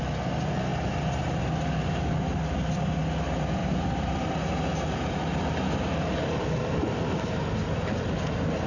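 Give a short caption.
Diesel engine of a Kubota 105X tracked rice combine harvester, fitted with a Hyundai turbocharger, running steadily under light load as the machine crawls onto a ferry barge.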